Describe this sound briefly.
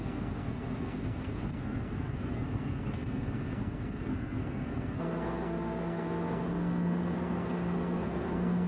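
Fishing trawler's diesel engine running steadily under way with the trawl net out astern, a constant hum over the wash of the water, its pitch stepping abruptly a few times.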